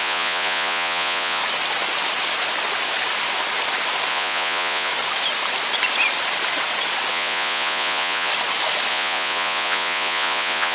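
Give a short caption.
Water running in a small irrigation ditch between rice paddies.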